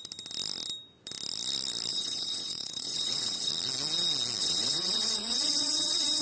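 Spinning reel's drag buzzing as line is pulled off against it, its click rate rising and falling in slow waves. A short break about a second in interrupts it, and it fades out near the end.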